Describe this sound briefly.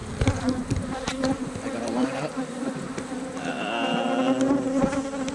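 Honey bees from an opened hive buzzing in large numbers: a dense, steady, slightly wavering hum. Occasional knocks come as the wooden hive frames and boxes are handled.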